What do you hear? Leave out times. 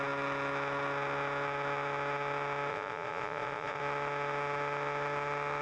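Model airplane's motor running steadily, heard from a camera on the wing.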